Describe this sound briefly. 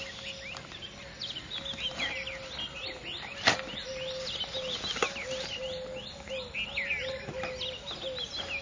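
Many small birds chirping and calling over a steady low tone.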